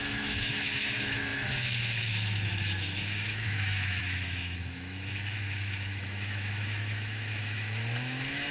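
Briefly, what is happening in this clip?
Yamaha Viper XTX snowmobile's three-cylinder four-stroke engine running at a steady pace.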